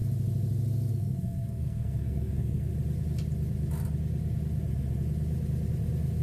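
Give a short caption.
Go-kart engine idling steadily.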